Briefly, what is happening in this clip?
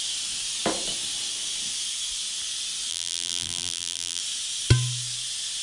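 Instant Pot electric pressure cooker venting steam through its pressure-release valve in a steady, loud hiss as the pressure is let out by quick release.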